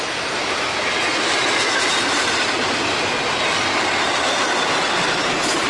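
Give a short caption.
Train cars rolling past on the rails with a steady clatter of wheels over the rail joints and a light wheel squeal.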